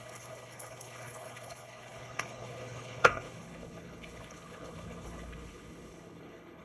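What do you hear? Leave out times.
Broth sloshing and bubbling in a stockpot as red chile sauce is stirred into pozole, over a low steady hum.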